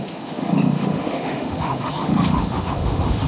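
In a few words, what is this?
dog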